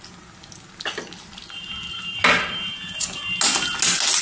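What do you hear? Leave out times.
A metal spoon stirring a thick apple-and-sugar halwa mixture with ghee in a stainless-steel pan, scraping and clinking against the pan's sides in an irregular run.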